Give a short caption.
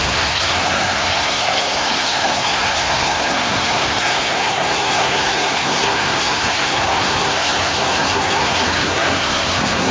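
Gold mining trommel running: a steady engine drone under the continuous rattle of gravel and rock tumbling inside the turning perforated steel drum and its gear drive.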